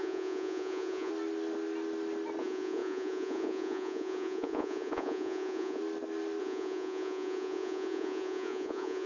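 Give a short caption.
Boat's outboard motor running steadily at cruising speed, a constant hum over a steady hiss of wind and rushing water.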